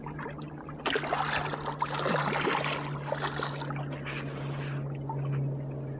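Muskie splashing at the water's surface beside an aluminum boat, in bursts about a second in and again between two and three seconds, then smaller splashes. Under it, the steady low hum of the idling boat motor.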